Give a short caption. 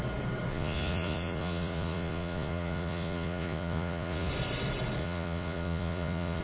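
Siemens Sysmex CS-2500 coagulation analyzer powered on and idle, its internal fans and pumps humming steadily with a few faint whining tones.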